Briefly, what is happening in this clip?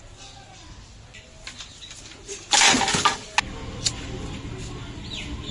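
An armful of dry bamboo sticks thrown down onto a pile of dry twigs and leaves.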